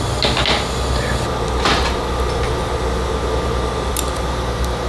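A few sharp clicks of metal surgical instruments (hemostat and probe) handled in the mouth: two close together about half a second in, a louder one about two seconds in, and a small high click near the end. They sit over a steady low hum.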